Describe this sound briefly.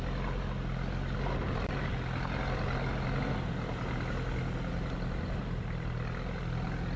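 Vehicle engine running at a steady low drone while driving along a dirt track, with a constant rush of wind and road noise on the roof-mounted camera.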